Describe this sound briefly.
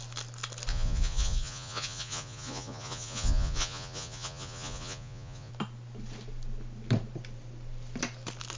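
Foil wrapper of an SP Game Used hockey card pack being torn open by hand.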